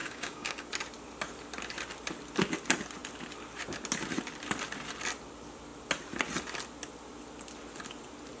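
Metal knife and fork cutting into a soft, sauce-covered wet burrito, giving irregular clicks and scrapes against the takeout container, thinning out near the end.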